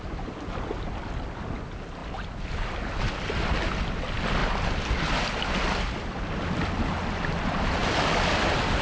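Water rushing and splashing along the hull of a small sailboat under way, swelling and easing with the chop, with wind buffeting the microphone.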